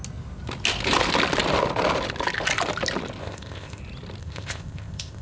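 Plastic balls clattering and rustling in a tub as hands rummage among them for about two seconds, followed by a few light plastic clicks.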